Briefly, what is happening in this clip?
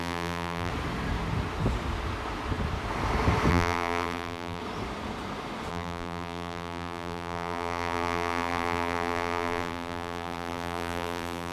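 Scania 94D fire truck's diesel engine running as the pumper pulls out and drives off.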